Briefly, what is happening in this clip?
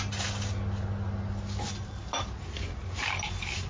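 Metal parts clinking and clicking as a brush-cutter engine's aluminium clutch housing and small hardware are handled and fitted, a scattering of sharp knocks, a few with a short metallic ring. A steady low hum runs underneath.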